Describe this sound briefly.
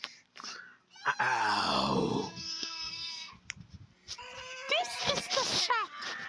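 Animal-like vocal noises answering 'can I pet you?'.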